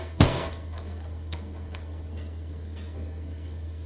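A mallet strikes a leather hole punch twice in quick succession, driving a 3 mm hole through a leather strap resting on a stone slab. A few faint clicks follow as the punch is handled.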